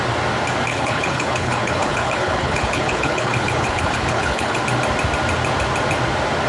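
A steady low mechanical hum with a fast, even ticking over it that stops about six seconds in.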